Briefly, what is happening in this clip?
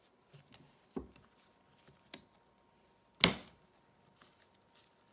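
Sharp wooden knocks from a wire soap cutter as its wooden arm is brought down through the soap loaf and strikes the frame.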